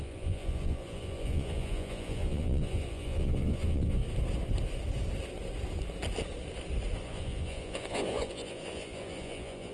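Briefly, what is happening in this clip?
Chairlift ride.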